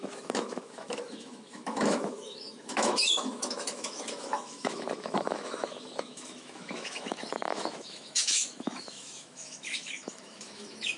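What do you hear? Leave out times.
Rainbow lorikeet scrabbling and fluttering in a wire cage: irregular clicks, knocks and rustles against the bars and fittings.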